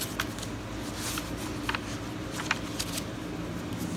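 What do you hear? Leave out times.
Pages of a paperback comic book being turned and handled by hand: a run of short paper rustles and flicks.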